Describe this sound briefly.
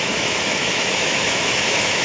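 Two Bugano/Zink category F3 firework fountains, Metal Pink and Magic Light, burning side by side: a steady rushing hiss of spark jets that grows gradually louder.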